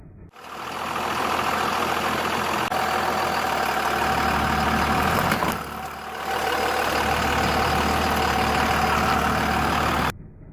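Cummins turbo-diesel engine of a 2000 Dodge 2500 pickup running steadily close by, with a constant low hum. It comes in abruptly about half a second in, dips briefly in the middle, and cuts off abruptly near the end.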